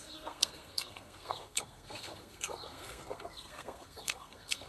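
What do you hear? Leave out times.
Close-up chewing and crunching of raw vegetables.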